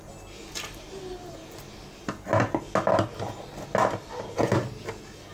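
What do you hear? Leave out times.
Sharp clicks and knocks from a phone's box and packaging being handled.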